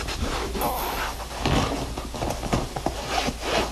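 Microfiber towel rubbing conditioner into a motorcycle's seat: soft, irregular rubbing strokes, over a faint steady low hum.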